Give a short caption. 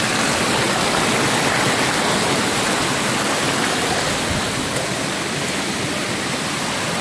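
Shallow stream rushing steadily over rock ledges and small cascades.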